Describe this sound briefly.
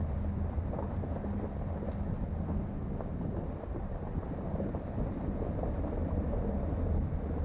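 Vehicle driving slowly on a dirt road: a steady low rumble of engine and tyres, with a few faint clicks from the road surface.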